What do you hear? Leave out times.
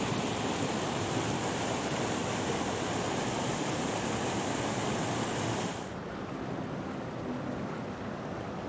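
Rushing white water of a rocky mountain river's rapids, a steady rush of noise.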